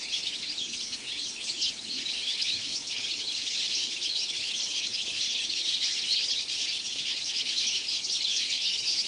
Lithuania, Kavoliai, birdie colony
little birds in the birch
7 October 2011